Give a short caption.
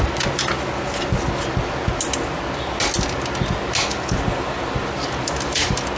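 Plastic screen bezel of an HP EliteBook 8570p laptop being pried off with a small flathead screwdriver: irregular sharp clicks and snaps as its clips pop loose, with handling scrapes on the plastic.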